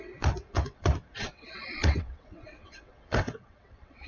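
Computer keyboard keys pressed one at a time: about six separate sharp key clicks at an uneven pace, the loudest a little past three seconds in.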